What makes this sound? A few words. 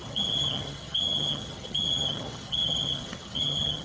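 whistle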